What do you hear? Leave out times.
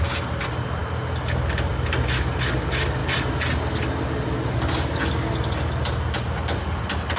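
Runs of quick clicks from a small hand wrench with a T30 Torx bit loosening the screws on a semi truck's chrome grille, starting and stopping in short bursts.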